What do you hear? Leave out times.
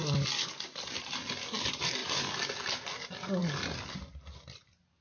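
Plastic snack packet crinkling and being torn open.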